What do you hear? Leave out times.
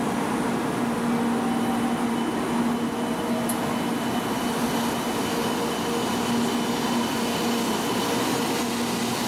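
700 Series 'Rail Star' shinkansen humming steadily while it stands at the platform.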